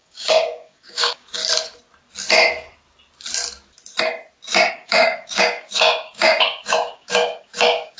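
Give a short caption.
A chef's knife dicing green bell pepper on a wooden cutting board, knocking on the wood with each stroke.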